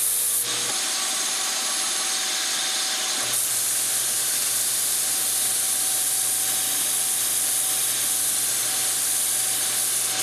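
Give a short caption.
Wood lathe running with sandpaper held against the spinning maple workpiece: a steady sanding hiss over the machine's constant hum.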